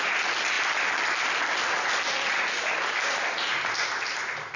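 Church congregation applauding: dense clapping that stops near the end.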